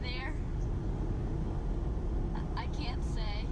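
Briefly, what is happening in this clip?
Steady low road and engine rumble inside the cabin of a Porsche 911 Targa 4 GTS on the move.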